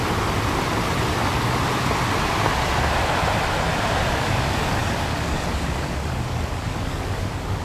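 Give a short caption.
Small waves washing onto a sandy beach, with wind on the microphone.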